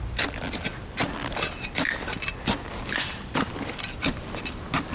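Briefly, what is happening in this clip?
Digging tool striking and scraping into earth while an air tunnel is dug between the two holes of a Dakota fire pit.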